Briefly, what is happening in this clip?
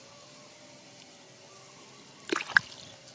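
Fingers scraping and picking at waterlogged clay, with sharp clicks, wet squelching and dribbling water.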